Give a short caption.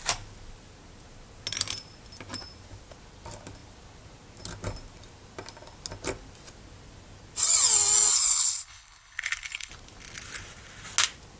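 Tweezers and small metal engine-kit parts clicking and tapping as they are picked out of foam trays and a plastic parts box, in a string of separate sharp ticks.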